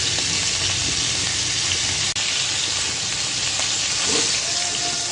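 Pigeon pieces sizzling steadily in hot oil in an iron frying pan while a metal spatula turns them over.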